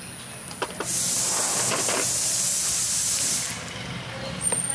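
A steady spraying hiss that starts and stops sharply and lasts about two and a half seconds, then a few sharp scraping clicks near the end as a tool scrapes caked grease off the exhaust fan's motor housing.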